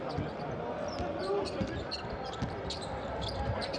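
Arena sound of a live basketball game: a steady crowd murmur with scattered short, high-pitched squeaks and knocks from play on the court.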